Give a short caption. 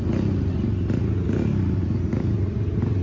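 Side-by-side UTV engines running under way, a steady low drone whose pitch rises and falls with the throttle.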